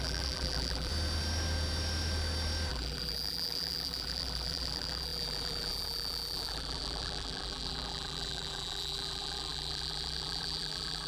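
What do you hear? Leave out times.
Radio-controlled Hughes 300 model helicopter in flight, heard from its own onboard camera: a loud steady high-pitched motor-and-rotor whine over a low rumble.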